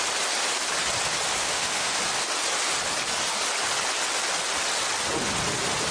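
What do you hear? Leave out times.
Thunderstorm: rain hissing steadily throughout.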